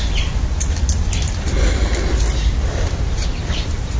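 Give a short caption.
Outdoor garden ambience: a low steady rumble on the microphone.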